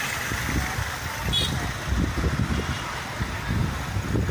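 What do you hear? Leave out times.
Motorbike-drawn tuk-tuk riding through city traffic: steady engine and road noise with a fluctuating low rumble.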